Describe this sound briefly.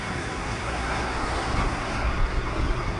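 Street traffic: vehicle engines and tyres going by on the road, with wind buffeting the microphone.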